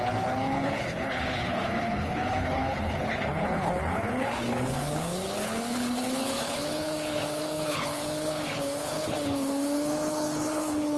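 Car engine revving up and down, then climbing at about five seconds in and held at steady high revs as the rear tyres spin in a smoky burnout, with the hiss and squeal of the spinning tyres.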